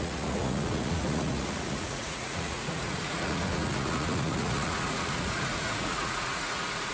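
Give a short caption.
Steady heavy rain, with thunder.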